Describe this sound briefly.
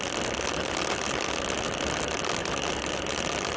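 A motorcycle riding along a dirt road, heard from a camera mounted on the bike: a steady, unbroken rush of engine, tyre and wind noise.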